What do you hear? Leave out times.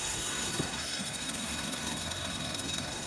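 A General Motors GR-12 diesel-electric locomotive's engine drones steadily as the train approaches at low speed, a low, even throb with its pitch shifting slightly now and then.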